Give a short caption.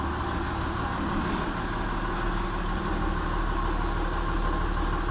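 Yacht's inboard engine running steadily, heard from inside the cabin as a low hum.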